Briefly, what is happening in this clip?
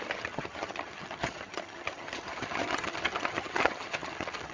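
Light rain pattering: many small, irregular ticks over a steady hiss.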